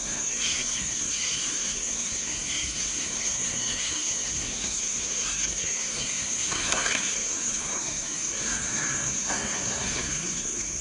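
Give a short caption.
Steady, high-pitched drone of insects such as crickets or katydids, over a low rumble.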